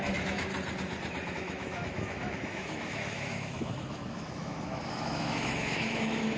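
Highway traffic: road vehicles passing with a steady engine hum and tyre noise, growing a little louder about six seconds in.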